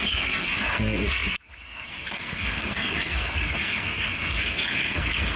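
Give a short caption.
A large flock of young broiler chickens calling together, a steady din of many overlapping calls.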